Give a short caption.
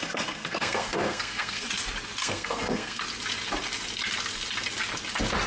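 Eggs frying on an electric griddle, a steady sizzle, with scattered sharp clicks and knocks of handling over it.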